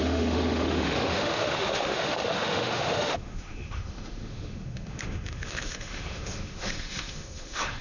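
Steady rushing of flowing water for about three seconds, then a sudden drop to a quieter background with scattered light clicks and handling noise from a spinning rod and reel.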